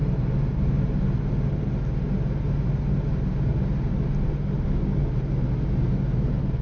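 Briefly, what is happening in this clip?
A steady, low mechanical hum.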